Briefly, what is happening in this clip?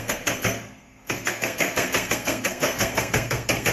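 Eggs being whisked by hand in a mixing bowl.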